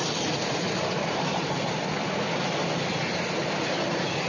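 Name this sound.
freight train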